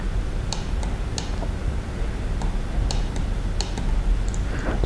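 Scattered single clicks of a computer mouse and keyboard, irregularly spaced over a steady low background hum.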